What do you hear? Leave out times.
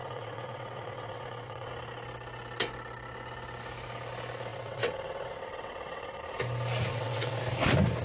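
Compact portable washing machine's electric motor humming steadily, with scattered sharp clicks.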